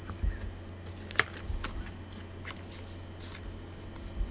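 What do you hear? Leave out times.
Trading cards and clear plastic toploaders handled by gloved hands: scattered light clicks, plastic rustles and soft taps on the table.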